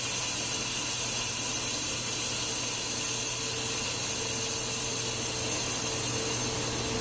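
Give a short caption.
Steam hissing steadily out of the outlet of a Dunham No. 1 steam trap with a MEPCO 1E diaphragm, blowing through because the trap has not yet sealed up.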